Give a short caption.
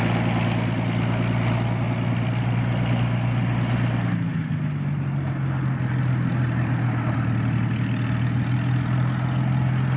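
Hawker Hurricane Mk IIa's Rolls-Royce Merlin V12 engine running steadily at low ground and taxiing revs.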